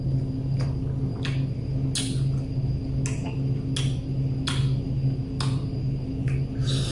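Close-miked chewing of a mouthful of instant noodles: wet mouth clicks and smacks every half second to a second, over a steady low hum.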